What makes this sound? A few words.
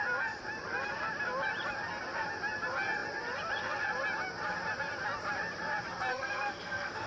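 Canada goose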